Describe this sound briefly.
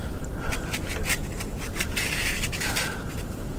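Kitchen scouring sponge rubbing and scrubbing across watercolour paper.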